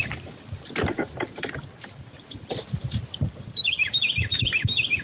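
Scattered knocks, drips and light rattles as a hooked bass is lifted from the water and swung aboard a bass boat, flopping against the deck. About three and a half seconds in, a bird sings a quick run of high chirps.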